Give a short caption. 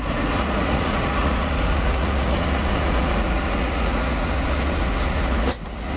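A 2001 John Deere 410G backhoe loader's four-cylinder turbocharged diesel engine running steadily as the machine works.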